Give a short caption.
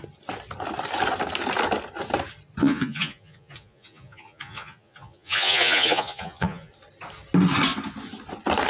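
Milky home-made bleach mixture being stirred with a wooden stick in a plastic bucket: stop-start sloshing and swishing of liquid with short quiet gaps. A few sharp knocks of the stick against the bucket.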